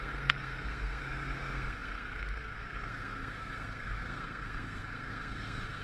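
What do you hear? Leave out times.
Dirt bike engine running while riding over sand, its note rising and falling with the throttle, with steady wind and rushing noise over it.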